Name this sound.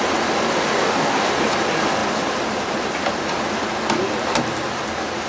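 rain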